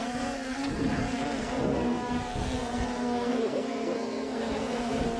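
Small quadcopter drone hovering nearby, its propellers making a steady buzzing whine that shifts in pitch a few times as it adjusts. Wind rumbles on the microphone underneath.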